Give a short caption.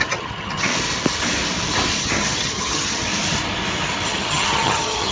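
Steady hiss of workshop noise, with scattered light clicks and taps of thin steel wire rods being handled and laid into a welding jig.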